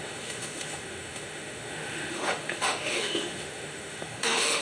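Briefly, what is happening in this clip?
Steel spoon stirring and scraping thick dal in a metal pan.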